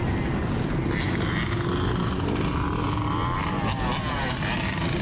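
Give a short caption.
Dirt bike and ATV engines running as a group rides down a street, mixed with heavy wind rush on the bike-mounted microphone.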